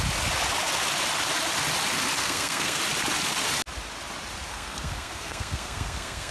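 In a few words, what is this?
stream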